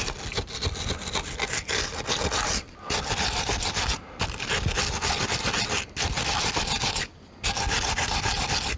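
Hand-held wire brush scrubbing a lead-acid battery's terminal post in quick back-and-forth strokes, cleaning the terminal. The scrubbing comes in spells broken by several short pauses.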